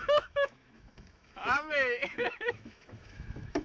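A person's voice: a few short grunted "uh" sounds, then, about a second and a half later, a drawn-out call whose pitch rises and falls, followed by a few shorter calls.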